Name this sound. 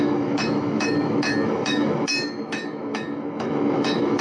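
hammer on anvil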